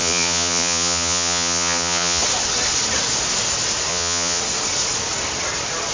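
Steady hiss of steam escaping from a DR class 50 steam locomotive, an even rush of noise with no exhaust beats.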